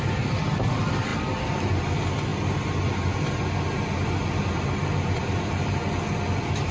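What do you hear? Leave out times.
Tractor engine running steadily under load, heard from inside the cab as it pulls a grain cart beside a combine in a corn field.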